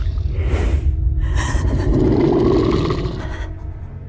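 Horror film soundtrack: a steady low rumbling drone, with a louder rough rushing sound swelling up in the middle and fading near the end.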